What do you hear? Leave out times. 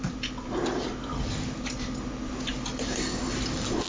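Computer keyboard being typed on.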